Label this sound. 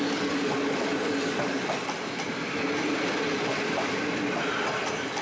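train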